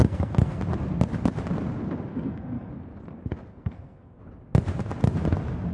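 Castillo fireworks display: a sudden salvo of shells bursting in sharp bangs over dense crackling, fading over about four seconds, then a second salvo breaks out near the end.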